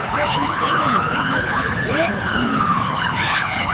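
An emergency vehicle siren wailing, its pitch rising slowly for about two seconds and then falling. Quicker rising-and-falling chirps repeat over it.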